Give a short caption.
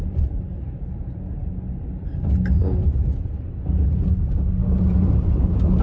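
Road noise inside a moving car: a steady low rumble of engine and tyres that swells and eases.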